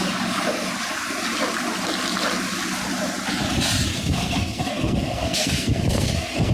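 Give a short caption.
Water from a hose gushing into the hopper of a cement mixer truck, filling the drum so it can be washed out; a steady rushing splash with the truck's steady engine hum underneath.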